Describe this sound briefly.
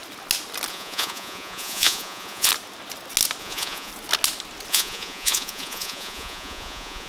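Dry sticks being snapped by hand for firewood: a run of sharp, irregular cracks, some in quick pairs, in two spells with a short pause between them.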